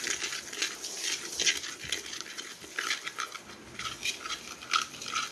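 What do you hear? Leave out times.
Wooden spatula stirring and scraping raw rice grains around a dry wok, the grains rustling against the metal in quick, irregular strokes as the rice is toasted for rice coffee.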